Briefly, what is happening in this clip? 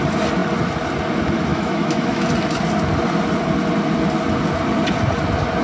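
A steady low motor hum with a few steady tones in it, joined by a few faint, light clicks.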